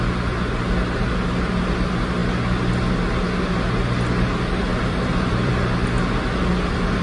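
Steady low hum with an even hiss, unchanging throughout: background noise of the room and recording, with no distinct event.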